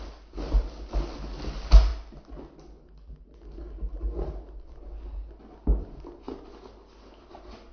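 Plastic Lego bricks being handled and pressed together: irregular light clicks and rustling, with a few louder knocks, the loudest about one and a half seconds in.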